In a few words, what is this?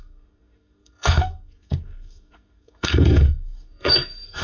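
hammer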